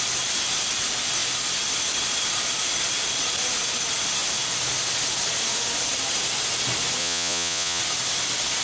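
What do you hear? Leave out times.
Horizontal band sawmill running, its blade cutting through a log with a steady high hiss over a low motor hum.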